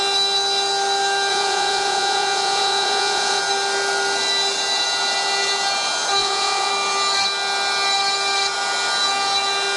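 DeWALT DCW600 cordless compact router in a DNP612 plunge base, running at speed with its bit cutting wood: a steady high motor whine over the rasp of the cut.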